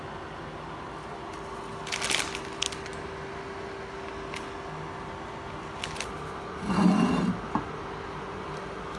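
Kitchen handling sounds over a steady hum: a few light clicks and clinks, then a louder, brief clatter about six and a half seconds in as a glass pan lid is handled.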